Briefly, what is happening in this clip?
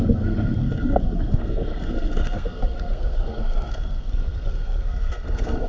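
Underwater sound of a diver breathing from a hose-fed air supply.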